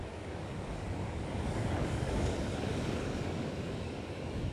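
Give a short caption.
Sea waves surging and washing, with wind buffeting the microphone.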